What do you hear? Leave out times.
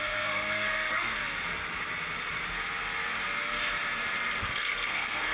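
Arctic Cat racing snowmobile engine running hard at speed, its note wavering, dipping and rising again a few times as the throttle and load change, under a steady rush of wind past the machine.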